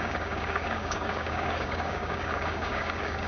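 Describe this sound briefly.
Kimchi jjigae (kimchi stew) boiling in a stainless steel pot, a steady bubbling.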